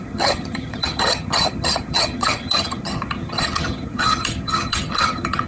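A run of small sharp plastic clicks, about four a second, as the AGPTEK AC08 condenser microphone's body and knobs are twisted and worked by hand while trying to open it.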